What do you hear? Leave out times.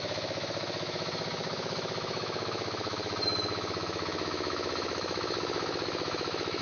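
Hand tractor engine running steadily as the machine works through flooded paddy mud. It chugs on without pause, its pitch drifting a little up and down as the load changes.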